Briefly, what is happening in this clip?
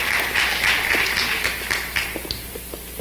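Audience applauding.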